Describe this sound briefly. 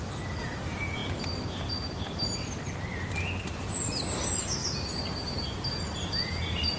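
Small birds chirping and calling in short, high-pitched notes, some sliding downward, scattered throughout, over a steady low background rumble.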